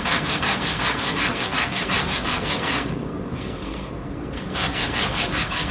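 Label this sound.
sandpaper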